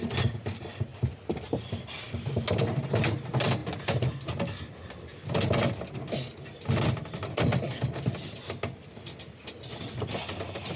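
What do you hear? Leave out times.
Irregular knocks, taps and rattles as wooden shelf boards are fitted into a black steel boltless workbench frame.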